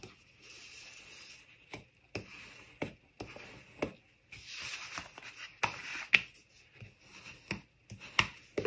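Bone folder scraping along a fold line in card stock to sharpen the crease, with the paper rubbing and rustling and several sharp clicks of the card against the table.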